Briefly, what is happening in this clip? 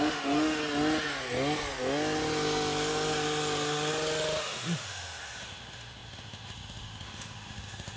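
Gas pole saw engine revving while it cuts branches.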